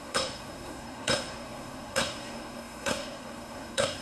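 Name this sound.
kinetic sculpture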